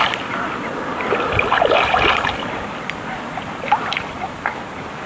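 Hooked sea trout thrashing at the surface of shallow water: small splashes in the first couple of seconds, then faint lapping with a few light ticks.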